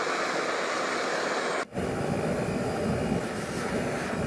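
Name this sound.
forge hammering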